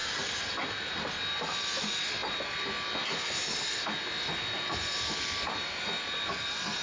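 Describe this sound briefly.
Steam locomotive PB15 448 running past.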